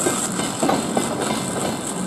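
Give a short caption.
Electric train running away down the track: a steady rumble of wheels on the rails with scattered short clicks.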